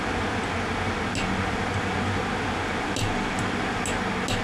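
Four light, sharp clicks spaced irregularly over a faint steady hiss, the loudest two near the middle and near the end: small metal parts and tools of a folding knife being handled during reassembly.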